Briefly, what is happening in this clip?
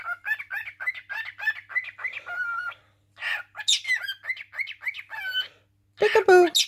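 Cockatiel chattering in long runs of quick, high chirps and warbles, broken by short pauses.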